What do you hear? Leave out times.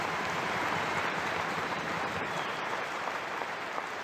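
Large arena crowd applauding.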